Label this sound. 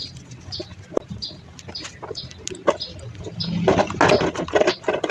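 fan parts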